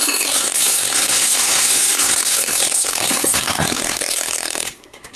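Bicycle rear hub freewheel ratcheting as the wheel spins, a rapid, dense clicking buzz that cuts off about five seconds in. A few faint clicks follow.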